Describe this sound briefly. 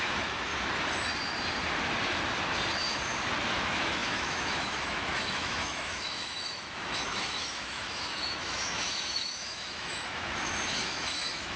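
Freight cars of a long mixed manifest train rolling past, a steady rumble and rattle of steel wheels on rail, with brief high-pitched wheel squeals now and then.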